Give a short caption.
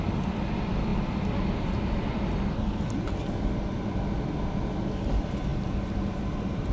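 Cabin noise of a Boeing 737-800 taxiing: its CFM56 turbofans at low taxi thrust give a steady low rumble with a faint steady whine above it.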